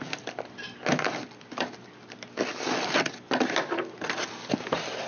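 Utility knife slicing through packing tape along the seam of a corrugated cardboard box, a run of scrapes and sharp clicks, followed near the end by the cardboard flaps being pulled open.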